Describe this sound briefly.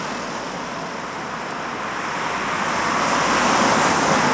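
Road traffic noise with wind.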